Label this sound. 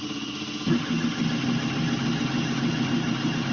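CNC mill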